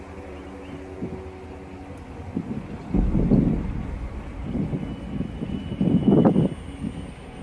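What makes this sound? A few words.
wind noise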